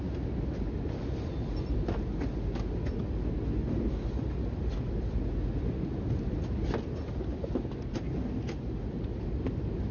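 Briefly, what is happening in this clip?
Steady low rumble of warehouse machinery.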